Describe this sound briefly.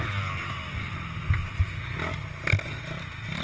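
Dirt bike engine running at low revs, the note wavering.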